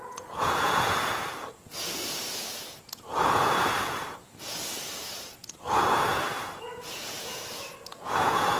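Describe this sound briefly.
A man breathing deeply and audibly in and out through a slow breathing exercise done with hands pressed at the navel: about six full breaths, each with a louder and a softer half.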